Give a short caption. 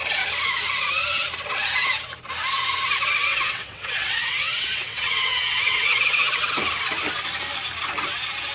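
Ruko amphibious remote-control truck's electric drive motors and gears whining as it drives through snow, the pitch wavering with speed. The whine cuts out briefly several times and starts again.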